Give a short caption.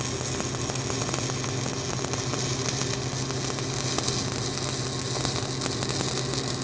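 Stick (shielded metal arc) welding with a 7018 electrode.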